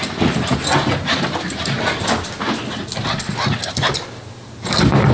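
A pug scrambling and burrowing on a fabric couch, with her own hard breathing and snuffling, worked up after a walk. The scuffling stops briefly about three and a half seconds in, then a louder bump and scramble follows near the end.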